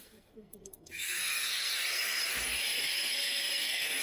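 A small electric air pump, of the kind used to blow up a camping sleeping mat, switched on about a second in. It spins up quickly and then runs steadily with a loud rushing whir and a high whine.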